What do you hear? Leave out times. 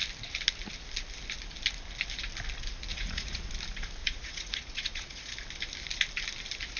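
Underwater ambient crackling: a dense, steady patter of tiny clicks and ticks, with a faint low rumble beneath.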